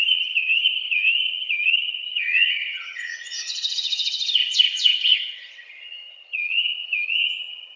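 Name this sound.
songbird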